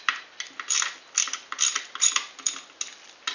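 Socket ratchet wrench clicking in short back-and-forth strokes, about three a second, as the through bolts of a pool pump motor's end bell are snugged up in a crisscross pattern. The clicking stops shortly before the end.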